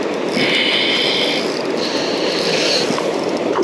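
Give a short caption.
Steady rush of a river's flowing current, with a few short, sharper splashes on top.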